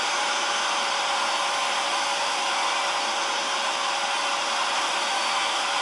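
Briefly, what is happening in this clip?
Steady rushing noise of an upholstery-cleaning machine's motor running, with a constant whine held at one pitch.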